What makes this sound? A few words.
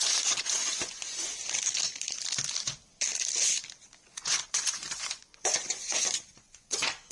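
plastic bag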